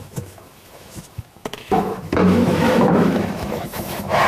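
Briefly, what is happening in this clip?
Plywood cabinet parts being handled on a workbench.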